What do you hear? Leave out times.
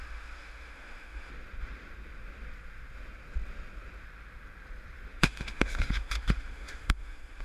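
Wind rumbling on a helmet-mounted camera's microphone and skis hissing on groomed snow during a downhill ski run.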